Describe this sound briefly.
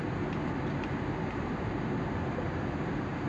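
Steady cabin noise of an airliner in flight: the even roar of the engines and rushing air heard from a window seat.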